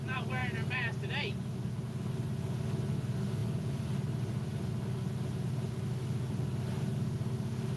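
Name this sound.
boat engine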